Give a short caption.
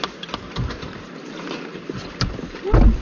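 Rain pattering on a parked car, heard from inside the cabin.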